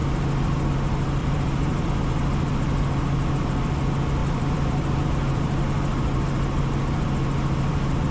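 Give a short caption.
Helicopter running steadily: a constant low hum under a broad, even rushing noise of engine and rotors, unchanging throughout.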